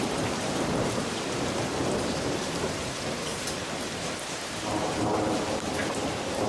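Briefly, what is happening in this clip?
Heavy rain falling steadily.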